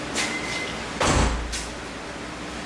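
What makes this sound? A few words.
windshield wiper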